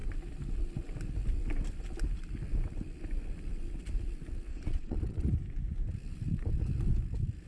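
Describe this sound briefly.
Mountain bike ridden down a dirt singletrack: a steady low rumble of tyres rolling on dirt.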